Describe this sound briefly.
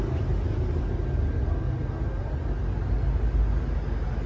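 Steady low rumble of road traffic in the background.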